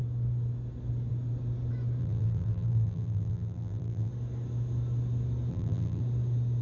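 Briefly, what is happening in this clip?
Airliner engines at takeoff power heard from inside the passenger cabin during the takeoff and climb: a loud, steady low drone over a rumble.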